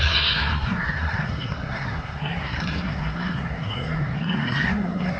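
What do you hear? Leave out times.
Several crows cawing over and over in short, harsh calls, with a steady low rumble underneath.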